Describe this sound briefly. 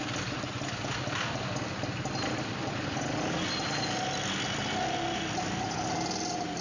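Street traffic close by.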